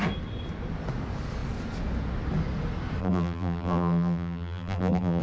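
Long knife sawing through the shoulder of a plastic jerrycan, rasping in uneven groups of strokes, over a steady low background rumble.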